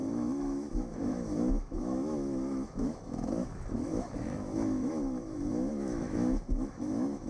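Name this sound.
dirt bike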